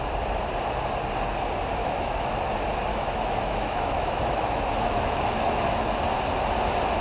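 Waterfall in a limestone cave, a steady, even rush of falling water.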